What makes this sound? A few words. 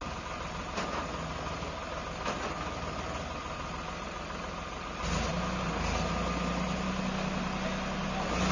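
tractor engine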